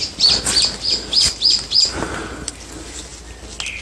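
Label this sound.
leaf rustling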